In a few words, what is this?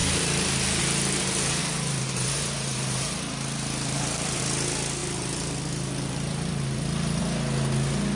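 lawn mower engine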